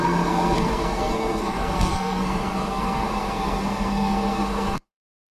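Creality resin wash-and-cure station running on its cure cycle: a steady electric hum from its turntable motor and fan, with several constant tones. It cuts off suddenly about four and a half seconds in.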